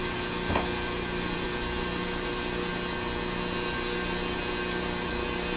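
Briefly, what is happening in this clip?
Steady electrical hum from bench equipment.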